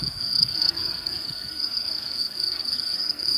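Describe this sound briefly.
Meadow insects chirring in a continuous, rapidly pulsing high-pitched trill.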